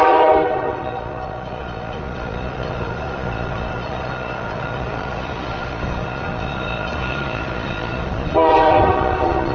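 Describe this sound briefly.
Diesel locomotive air horn sounding several notes at once.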